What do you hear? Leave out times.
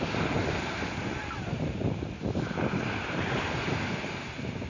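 Sea waves breaking and washing up the shore.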